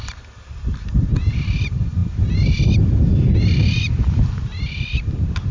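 An animal calling: a short, nasal, pitched call repeated about once a second, four times clearly, with fainter calls at the start and end. A low rumble runs beneath, loudest in the middle.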